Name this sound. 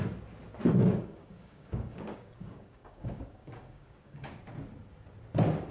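footsteps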